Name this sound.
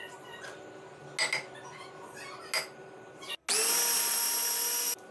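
food processor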